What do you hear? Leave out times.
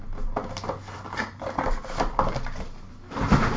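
Hands handling and opening a cardboard trading-card box, making scattered taps, clicks and scrapes.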